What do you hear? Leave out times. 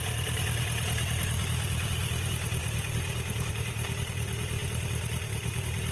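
Suzuki Bandit 1200S's oil-cooled inline-four engine idling steadily.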